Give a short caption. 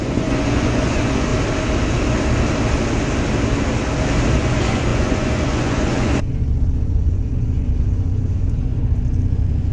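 Steady low rumble of a moving bus's engine and tyres heard from inside the cabin.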